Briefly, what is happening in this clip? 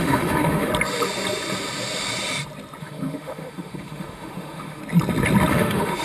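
Scuba breathing heard underwater.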